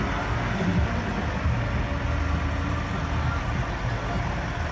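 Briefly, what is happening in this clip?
Diesel engine of an Oshkosh HEMTT 8x8 military fuel tanker truck running steadily as the truck drives past.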